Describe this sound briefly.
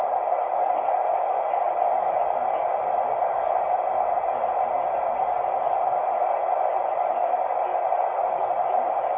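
CB radio receiver putting out steady, muffled static hiss on an open channel, with a few faint clicks.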